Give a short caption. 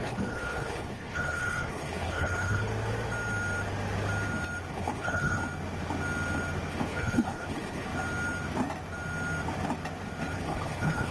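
Caterpillar D10T bulldozer maneuvering, its backup alarm beeping steadily at an even pace over the heavy diesel engine, whose pitch rises and falls as the machine works.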